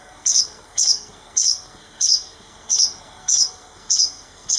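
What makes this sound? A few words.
cat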